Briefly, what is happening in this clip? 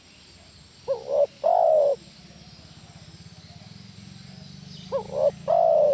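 Spotted dove singing.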